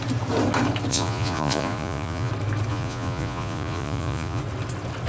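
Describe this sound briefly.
A metal slotted spoon scraping and knocking against an aluminium pot as a thick paste of mashed chana dal is stirred and fried in ghee, with a low bubbling sizzle throughout. The knocks come irregularly, a dozen or so sharp clacks over a steady low hum.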